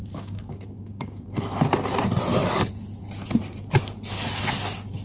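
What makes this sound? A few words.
packing tape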